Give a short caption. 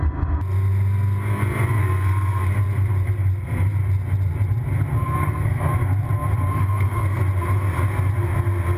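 Mazda MX-5 race car's four-cylinder engine heard from inside the cabin while driving, a heavy low drone with the engine note rising and falling.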